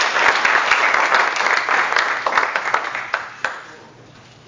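A small audience clapping, the applause dying away about three and a half seconds in.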